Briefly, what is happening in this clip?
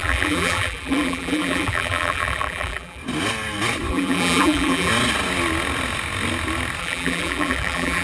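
Motocross dirt bike engine racing hard, its note repeatedly rising and falling as the throttle is opened and rolled off, heard from a helmet camera with wind rushing over the microphone.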